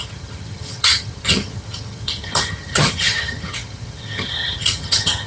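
Scattered soft clicks and light handling noises as a bag strap and its small clasp are fiddled with by hand, about seven separate clicks spread through a quiet room.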